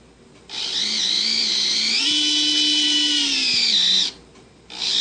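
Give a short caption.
KMS free-spool RC winch's small electric motor and gearbox whining as it winds in and lifts a load, in three runs.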